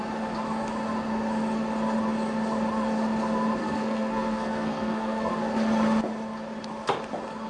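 Five-axis dental milling machine's spindle running with a steady whine while the bur cuts a zirconia blank, the cutting noise wavering over the hum. The sound drops abruptly about six seconds in, followed by one sharp click.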